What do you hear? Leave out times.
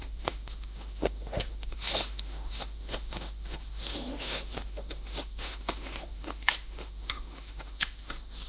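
Close-miked eating of crispy fried vegetable pancakes.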